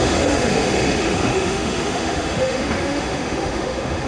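Steam-hauled train of vintage wooden passenger carriages rolling past at low speed, wheels rumbling on the rails with a few faint knocks, the sound slowly fading.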